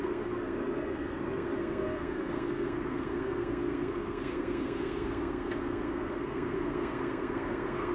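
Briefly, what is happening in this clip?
Volvo Olympian double-decker bus's diesel engine running as the bus edges along in slow traffic, heard inside the upper deck as a steady drone.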